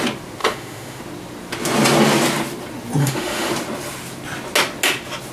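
A portable TV set handled and turned around on a wooden table: scraping and shuffling as it is slid, a click about half a second in, and two sharp clicks in quick succession about four and a half seconds in.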